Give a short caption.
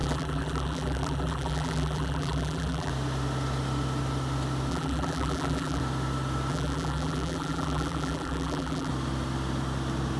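Bobcat E32 mini excavator's diesel engine running steadily.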